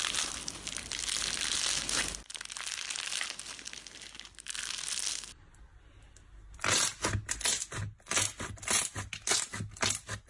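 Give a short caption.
Slime and soft clay being squeezed and kneaded by hand, giving rapid crisp crackles and pops.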